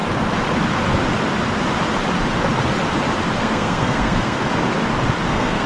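Fast mountain river rushing over rocks and riffles, a steady even roar of water.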